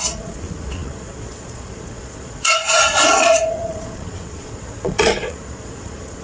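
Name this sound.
pot and spoon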